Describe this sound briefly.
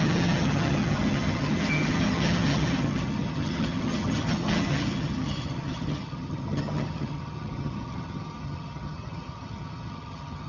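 Double-stack container train rolling past.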